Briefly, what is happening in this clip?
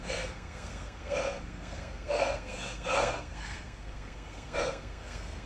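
A kettlebell lifter breathing during snatches.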